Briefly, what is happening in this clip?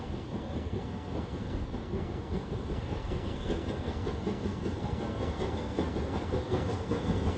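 Rebuilt Bulleid Battle of Britain class steam locomotive 34053 working a passenger train, growing steadily louder as it approaches and passes.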